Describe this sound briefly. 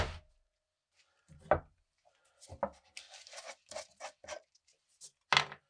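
A steel hatchet head set down on a wooden workbench with a thunk.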